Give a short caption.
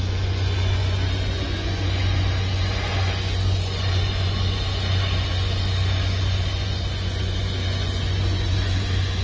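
TIG welding arc on carbon steel pipe: a steady low hum with an even hiss over it.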